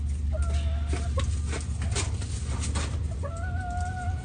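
Chicken hens calling: two drawn-out calls held at an even pitch, a short one about half a second in and a longer one near the end, with a few faint clucks and ticks between.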